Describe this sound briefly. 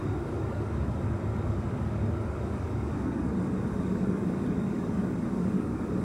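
Airbus A320-214 cabin noise during the descent: the steady roar of its CFM56 engines and the airflow past the fuselage.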